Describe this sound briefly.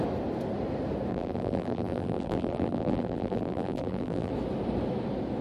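Steady road and engine noise heard from inside a car cruising at constant speed on asphalt: an even rumble of tyres and engine that does not change.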